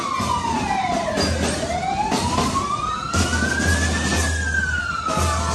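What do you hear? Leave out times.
Emergency vehicle siren in a slow wail.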